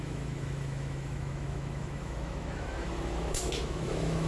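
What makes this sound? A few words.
slingshot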